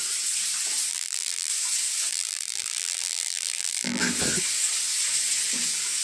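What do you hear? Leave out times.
Shower head spraying water onto a tiled shower floor: a steady hiss that grows gradually louder.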